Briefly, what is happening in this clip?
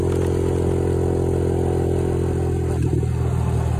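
Honda TRX250EX quad's single-cylinder four-stroke engine running under way.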